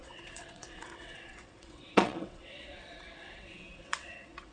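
Plastic spoon working grape-and-milk juice through a plastic sieve over a glass bowl: soft handling noise, one sharp knock about one and a half seconds in, and a couple of lighter clicks near the end.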